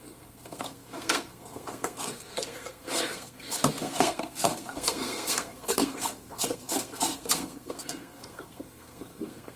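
Crunching and chewing of hard, dry oven-baked pizza rolls, with scattered short clicks and scrapes of forks on plates.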